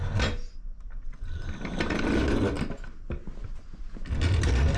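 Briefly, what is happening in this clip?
Aluminum floor jack on large phenolic caster wheels rolled back and forth across a concrete floor by its handle.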